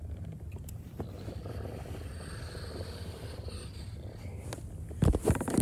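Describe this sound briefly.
Handling noise of Lego pieces and a hand-held camera.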